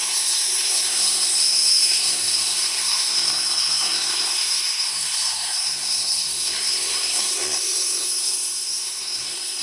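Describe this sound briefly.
Electric Esky Belt CP model helicopter in flight: a high, steady motor-and-gear whine with rotor buzz.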